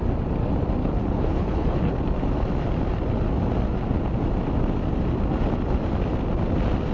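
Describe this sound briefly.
Wind rushing steadily over the camera microphone while riding, with the Honda Africa Twin 750's V-twin engine running underneath at an even cruising speed.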